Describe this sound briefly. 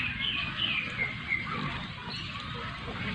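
A flock of ducks quacking.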